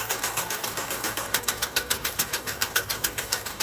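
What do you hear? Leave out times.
Wooden ice cream stick cutting machine running, its cutter making a rapid, even clatter over a steady electric motor hum. The low hum shifts abruptly a few times.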